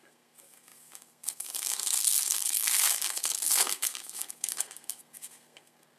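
Plastic trading-card pack wrapper being torn open and crinkled by hand. The crinkling is loudest for a couple of seconds, then thins to a few scattered rustles.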